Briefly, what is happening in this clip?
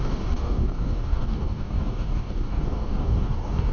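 Steady rush of wind on the microphone over a motorcycle engine running at an even cruising speed, heard from the rider's seat of a KTM RC sport bike.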